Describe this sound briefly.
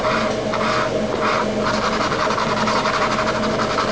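Paintbrush bristles brushing over canvas, softening the edges of painted flowers into the background.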